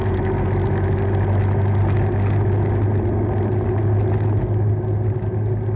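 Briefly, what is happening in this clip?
Motorbike engine running steadily on the move, its pitch rising and falling gently with road speed, with road and wind noise underneath.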